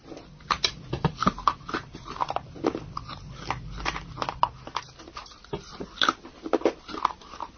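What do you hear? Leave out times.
Crunching and chewing of a paste-coated baked clay pot being bitten into: many irregular sharp cracks, one after another, with quieter chewing between them.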